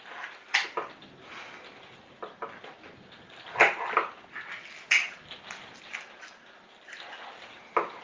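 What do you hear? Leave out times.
Kitchen shears snipping and crunching through a roast chicken's crispy skin.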